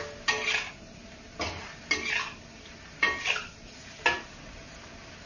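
Metal spatula scraping and tossing beancurd skin and vegetables around a wok over a steady sizzle, about six separate strokes, some with a brief metallic ring. The sound cuts off suddenly near the end.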